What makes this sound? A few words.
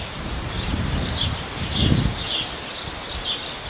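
bird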